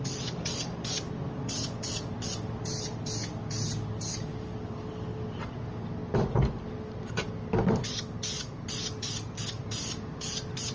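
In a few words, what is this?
spray paint can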